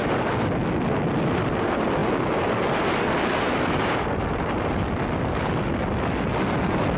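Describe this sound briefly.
Wind rushing over the microphone of a camera mounted on a motorcycle cruising at highway speed, a loud steady rush that covers the bike's engine.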